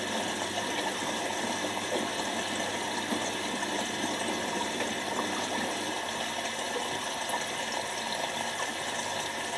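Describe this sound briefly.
Whirlpool AWO12963S front-loading washing machine on a wash cycle: the drum tumbling a wet load, water sloshing and splashing steadily inside.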